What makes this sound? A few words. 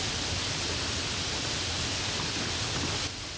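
rain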